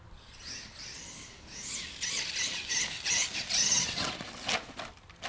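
Brushless electric motor and gear drivetrain of a converted Traxxas Revo RC monster truck, running on a 4S LiPo, whining at high pitch as the truck drives. The whine swells and is loudest from about two to four seconds in, with a few short clicks near the end.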